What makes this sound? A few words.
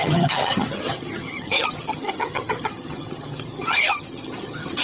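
dog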